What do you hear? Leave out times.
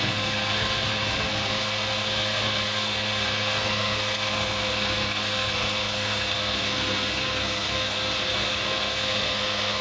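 Bad Boy mower's engine running steadily under load, driving a front-mounted Bercomac 66-inch snow blower that is churning through deep snow and throwing it out the chute.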